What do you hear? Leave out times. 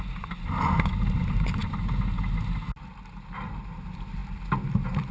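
Water rushing and splashing along the hull of a Vago sailing dinghy sailing fast, with irregular slaps of spray and waves over a steady low rumble.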